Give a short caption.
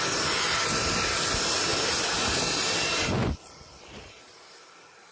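Handheld leaf blower running steadily, a rushing fan sound with a faint whine.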